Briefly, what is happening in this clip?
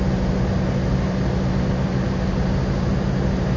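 Steady low drone of a standing diesel passenger train's engines at a station platform.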